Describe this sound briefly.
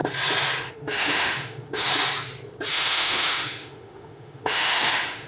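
Steam iron on a steam-generator hose puffing steam in about seven short hissing bursts while a folded fabric edge is pressed, several bursts starting with a click, over a steady low hum.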